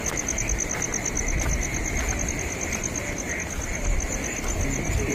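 Night insects trilling steadily: a high, rapidly pulsing trill that never stops, with a fainter, lower chirping beneath it. Soft footsteps and handling thumps on wet ground come through underneath, most noticeably in the second half.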